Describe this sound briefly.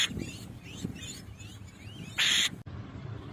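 Downy raptor chicks begging at the nest with harsh screeching calls: three short, loud screeches with fainter chirps between them. The sound drops away suddenly after the third screech.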